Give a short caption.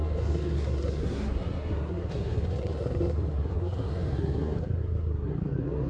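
Yamaha Banshee 350's parallel-twin two-stroke engine, through DMC expansion pipes, running steadily and loudly.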